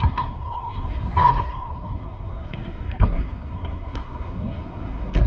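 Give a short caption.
Riding noise picked up by a camera on a moving bicycle: steady wind and road rumble with a thin, steady high whine, broken by about five sharp knocks from bumps in the road.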